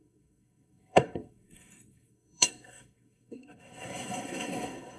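A metal spoon strikes a ceramic bowl of baked beans twice, two sharp clinks with a short ring, then scrapes through the beans for about two seconds.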